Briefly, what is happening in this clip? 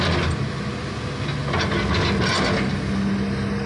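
Hitachi hydraulic excavator's diesel engine running with a steady hum while the machine works in a flowing river.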